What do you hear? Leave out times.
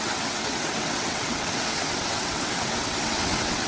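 Tall waterfall plunging down a rock cliff into a pool.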